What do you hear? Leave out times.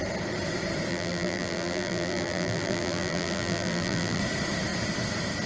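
Swiwin 170B model jet turbine heard from on board the jet in flight: a steady high whine over rushing air.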